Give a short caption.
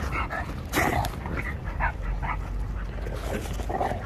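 Shar-Pei puppies playing together, with short puppy vocal sounds scattered throughout.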